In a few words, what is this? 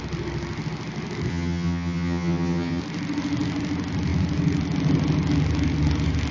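hum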